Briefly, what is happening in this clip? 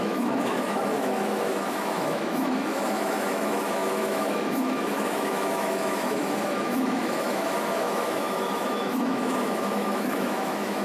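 Allwin wide-format flex printer with Konica 512 printheads running a print job: the printhead carriage shuttles back and forth across the media with a steady whir.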